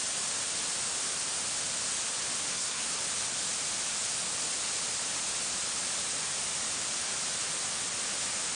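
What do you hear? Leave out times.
Steady, loud rushing noise like hiss or falling water, even from low to high pitch.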